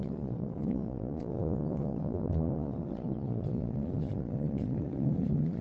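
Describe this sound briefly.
Wind buffeting the microphone in a steady low rumble, with light footsteps ticking on pavement as the camera is carried along.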